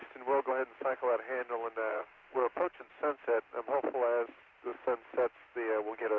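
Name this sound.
radio voice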